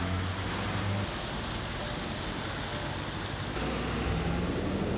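Street traffic noise: a steady rush of passing cars with low engine hum, the hum changing pitch about two-thirds of the way through.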